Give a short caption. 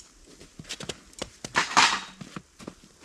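Handling camping gear: a nylon carry bag rustling and metal poles knocking as they are pulled out of it.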